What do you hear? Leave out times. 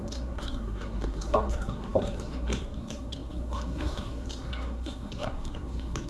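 A person chewing and biting mouthfuls of steamed vegetables close to the microphone, with scattered small crunches and mouth clicks over a low steady hum.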